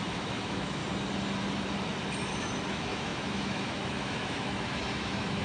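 Hydraulic four-roll plate bending machine running as it rolls a steel plate into a cone: a steady mechanical hum with a constant drone underneath.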